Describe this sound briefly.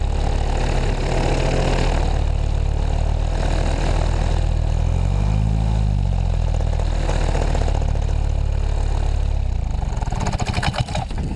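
Paramotor engine and propeller running steadily in flight, with wind rushing over the microphone.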